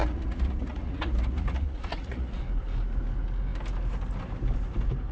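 A four-wheel drive's engine running low and steady as it crawls over a rough, rutted dirt track, with scattered knocks and rattles from the vehicle jolting over the bumps.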